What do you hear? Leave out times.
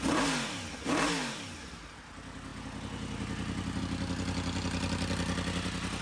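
Yamaha MT-10 SP's crossplane inline-four idling through its Yoshimura Alpha exhaust.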